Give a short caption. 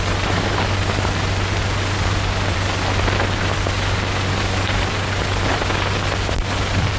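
Steady hiss and low hum of an old optical film soundtrack with no dialogue.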